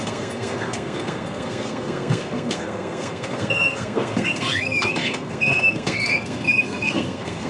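Wheeled suitcase rolling along a train carriage aisle, with footsteps and small knocks over a steady low hum. From about three and a half seconds in there is a run of short, high squeaks, roughly one a second.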